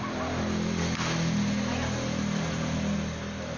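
A motor vehicle's engine running, its hum swelling toward the middle and easing off near the end.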